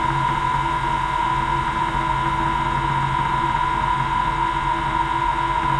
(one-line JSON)
{"title": "Malinowa, Sasino, Polska - water pump", "date": "2020-08-23 10:24:00", "description": "sound of a water pump installed in a well delivering water to a sprinkler system. (roland r-07)", "latitude": "54.76", "longitude": "17.74", "altitude": "23", "timezone": "Europe/Warsaw"}